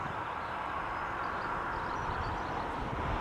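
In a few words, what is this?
drone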